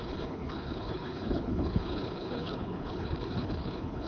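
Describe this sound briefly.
Outdoor amusement-park ambience: a steady low rumble with scattered knocks and faint passing voices.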